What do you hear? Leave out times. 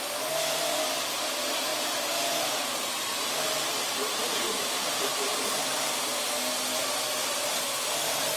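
Parrot AR.Drone quadcopter in flight, its four electric motors and propellers making a steady whirring hum whose pitch wavers up and down as it is steered.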